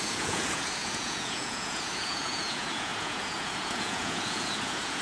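Small waves lapping on a pebble shore, a soft, steady wash of calm sea.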